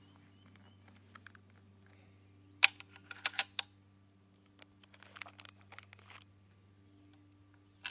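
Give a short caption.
Scattered sharp clicks and clacks of a big-bore PCP air rifle being handled, its action worked and a pellet loaded.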